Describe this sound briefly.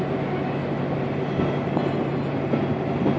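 Steady engine hum with rushing noise and scattered light knocks and rattles, heard from inside a moving vehicle.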